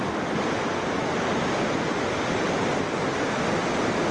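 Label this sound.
torrent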